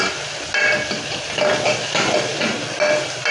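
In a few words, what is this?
ladle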